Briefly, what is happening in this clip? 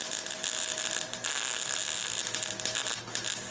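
MIG welder crackling as it welds steel body-panel seams on a 1968 Camaro.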